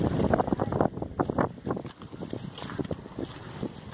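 Wind buffeting the microphone in irregular gusts, heaviest in the first two seconds.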